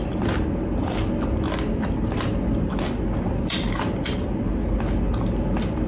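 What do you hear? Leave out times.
Biting and chewing of crispy pata, deep-fried pork knuckle: irregular crunches of the fried skin.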